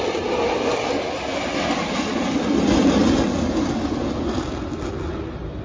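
Blue Angels F/A-18 jets in diamond formation passing overhead: a loud, continuous jet roar whose pitch slides lower as it swells about three seconds in, then fades away near the end.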